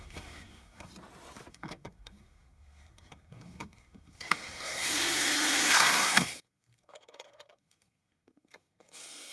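Cordless drill with a twist bit running, boring bolt holes for the light bar brackets behind the grille. A loud run starts about four and a half seconds in and cuts off abruptly. After a pause with a few faint taps, a quieter steady run follows through the last few seconds.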